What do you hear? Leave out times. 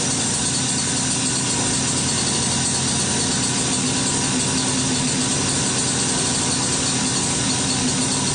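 Two-stroke moped engine running steadily, its rapid buzz carrying a steady high-pitched whine. The owner says the carburetor is not holding idle and needs replacing.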